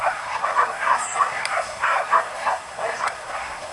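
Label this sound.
dog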